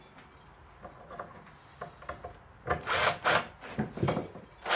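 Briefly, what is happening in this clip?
Cordless drill-driver driving wood screws into pine boards.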